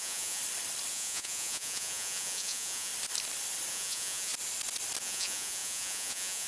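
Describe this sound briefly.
Deckel FP1 milling machine with a 10 mm end mill cutting copper plate.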